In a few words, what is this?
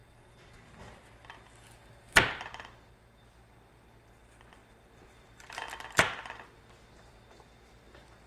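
knife chopping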